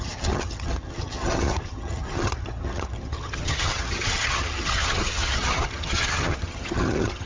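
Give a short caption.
Refrozen shaved ice being bitten and chewed.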